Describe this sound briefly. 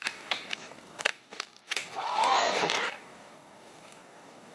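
Knife cutting down through a cheesecake topped with Lotus caramelised biscuits: a sharp click as the blade meets the top, a run of crisp crunches as it breaks through the biscuit.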